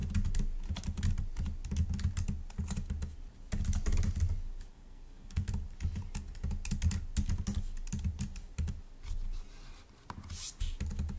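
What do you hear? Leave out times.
Typing on a computer keyboard in runs of rapid keystrokes, broken by short pauses.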